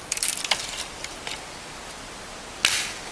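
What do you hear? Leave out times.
A hatchet chopping into a thin sapling near its base: five sharp, unevenly spaced blows.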